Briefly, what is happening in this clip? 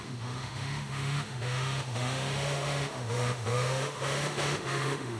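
Off-road 4x4 competition vehicle's engine revving hard under heavy throttle. The revs dip briefly several times as the throttle is lifted and reapplied.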